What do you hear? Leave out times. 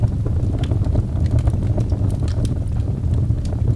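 Fireplace fire crackling: irregular sharp pops and snaps scattered over a steady low rumble.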